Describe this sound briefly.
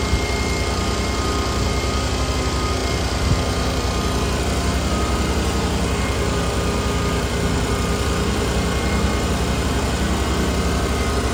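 A steady machine drone that runs on without a break.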